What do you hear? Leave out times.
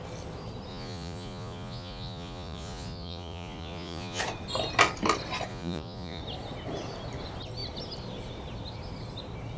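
Birds chirping in the background over a steady low hum.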